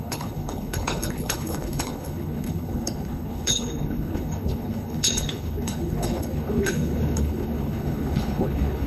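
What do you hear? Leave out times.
Spoons clinking against dishes: irregular light clicks, with a few sharper knocks.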